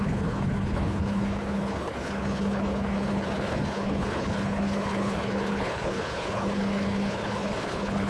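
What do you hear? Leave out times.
Windstorm gusting through bare trees as a steady rushing noise.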